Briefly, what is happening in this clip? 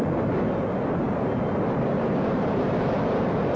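Lava fountain erupting from its vent: a loud, steady rushing noise with no breaks.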